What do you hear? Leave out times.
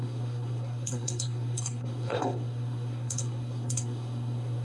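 Scattered clicks of a computer mouse and keyboard, in small clusters.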